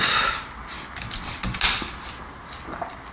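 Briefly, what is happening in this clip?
Typing on a computer keyboard.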